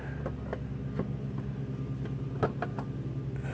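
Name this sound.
gas tank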